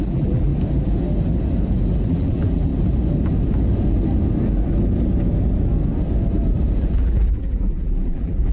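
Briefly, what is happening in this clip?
Cabin noise of a jet airliner landing: a steady, loud low rumble of engines and airflow.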